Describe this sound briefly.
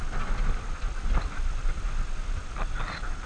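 Handling noise from a camera strapped to a moving dog's harness: a steady low rumble with irregular knocks and rustles as the harness shifts.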